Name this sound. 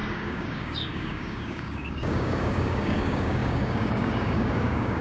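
road traffic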